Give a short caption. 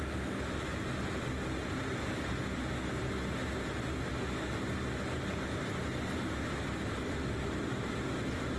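A DHC8-Q400 turboprop's Pratt & Whitney PW150A engines and six-blade propellers heard from inside the cabin, running at steady taxi power as the airliner rolls along the runway. The drone holds even throughout, with no run-up to takeoff power.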